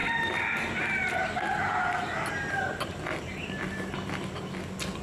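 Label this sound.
chilli bite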